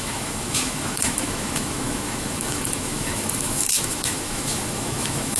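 Clear adhesive tape being handled and pressed around a fingertip: a few faint, short clicks and crinkles, with a slightly longer rasp about four seconds in.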